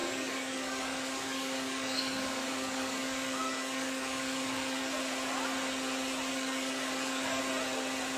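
A steady mechanical drone, one even hum over a constant hiss, with faint voices far off.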